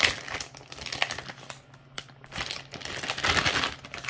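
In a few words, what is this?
plastic bag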